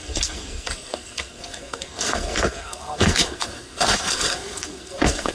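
Footsteps in heavy boots on the old wooden floor and debris: a string of irregular knocks and crunches, with the sharpest knocks about three and five seconds in.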